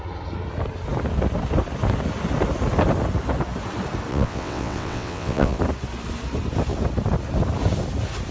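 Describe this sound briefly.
Wind buffeting the microphone over a steady engine drone, as from a boat on open water.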